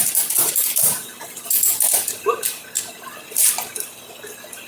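Husky ratchet tie-down strap being cranked tight, its pawl clicking in quick runs over the first two seconds, then a few single clicks as the strapping slows.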